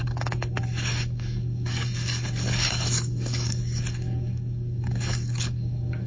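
Light rustling and clicking of a cardboard hang tag and polyester jersey fabric being handled, with one sharper tick about two and a half seconds in, over a steady low hum.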